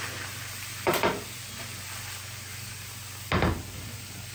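A thin crepe sizzling faintly in a non-stick frying pan, with knocks of the pan as it is tossed to flip the crepe. There is a pair of knocks about a second in, and a heavier knock about three and a half seconds in as the pan comes back down on the glass hob.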